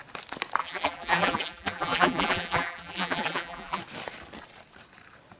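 Clear plastic food pouch crinkling as a hand rummages inside it: a run of sharp crackles that thins out and stops about four and a half seconds in.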